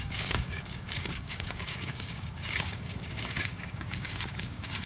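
Carp being scaled and cut against upright boti blades: rapid, irregular scraping strokes, several hands working at once.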